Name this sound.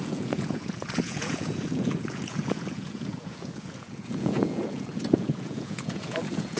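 wind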